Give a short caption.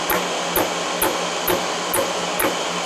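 Single-point cutter on a Lucas horizontal boring mill's spindle taking an interrupted cut across a shaft.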